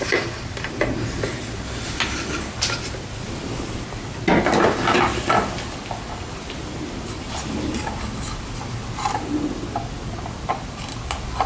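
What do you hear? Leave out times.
Plastic model train cars being handled: scattered light clicks and knocks as the cars are set down in and lifted out of a clear plastic packing tray.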